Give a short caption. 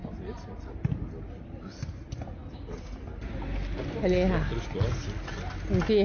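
A few scattered knocks or thuds over a quiet background.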